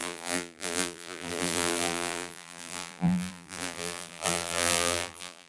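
Plastic packaging bags rustling and crinkling in waves as stainless steel steamer pots are unwrapped, with one short knock about three seconds in.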